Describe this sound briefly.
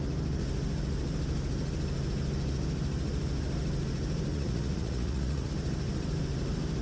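Helicopter in flight: a steady, loud din of rotor and engine noise with a low hum and a thin high whine above it, unchanging throughout.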